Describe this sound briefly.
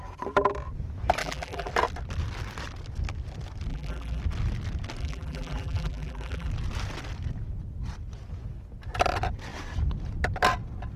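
Aluminium parts of a Trangia 27 storm cooker clinking and scraping against each other and on rock as the stove is unpacked and assembled: scattered sharp clicks and clatters with handling noise between them. A steady low wind rumble on the microphone runs underneath.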